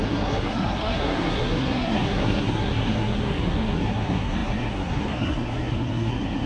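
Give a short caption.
Wind buffeting the microphone and tyres hissing on a wet road while riding, over a steady low hum.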